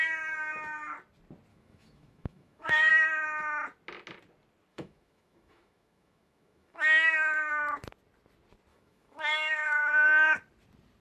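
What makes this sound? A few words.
cat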